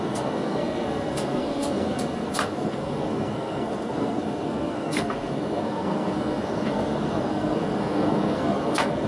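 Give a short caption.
A Tatra T6A5 tram running along street track, heard from inside the driver's cab as a steady rumble. A few sharp clicks cut through it.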